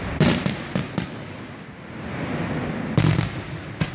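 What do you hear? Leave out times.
Aerial firework shells bursting overhead.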